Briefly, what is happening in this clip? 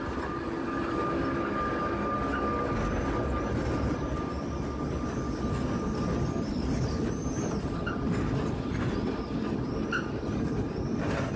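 Old wooden electric tram cars of the Sóller tramway rolling slowly past on a curve.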